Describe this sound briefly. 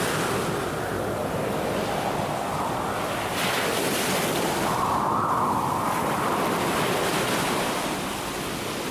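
Sea surf.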